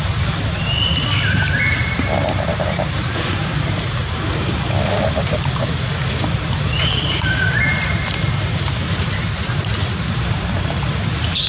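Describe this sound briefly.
Steady high-pitched insect drone.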